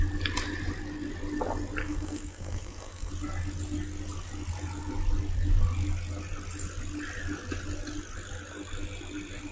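Low steady hum of background noise, with a few soft computer-keyboard clicks in the first two seconds.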